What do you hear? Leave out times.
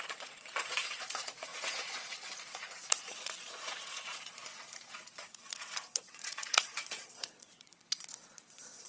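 Lit charcoal being tipped out of a Weber chimney starter into a Lodge cast-iron hibachi grill: coals tumbling and clinking with a crackling rustle, with a few sharp knocks on the metal.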